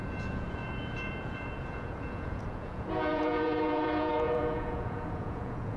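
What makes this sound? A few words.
train horn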